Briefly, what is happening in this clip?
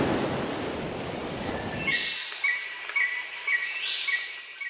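Surf washing in.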